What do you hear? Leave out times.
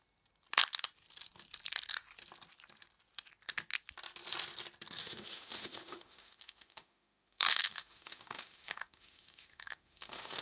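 Thin slabs of household laundry soap being snapped and crumbled by hand into brittle shards.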